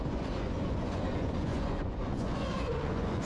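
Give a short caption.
Double-stack intermodal container well cars of a Norfolk Southern freight train rolling past close by at speed: a steady, loud rumble with wheels clicking over rail joints.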